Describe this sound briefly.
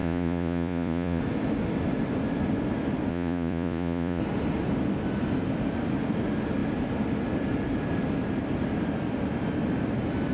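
Steady cabin noise inside an Airbus A321-200 airliner descending toward landing: a constant engine and airflow roar with a faint whining tone that drifts slightly up and down in pitch.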